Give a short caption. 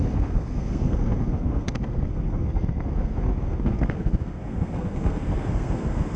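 Wind rushing over the microphone of a camera on a racing road bicycle at speed, a steady low rumble.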